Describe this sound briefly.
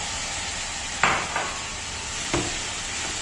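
Onion-tomato masala sizzling steadily in a stainless steel kadhai, with a spoonful of water added so the tomatoes cook down to a mash.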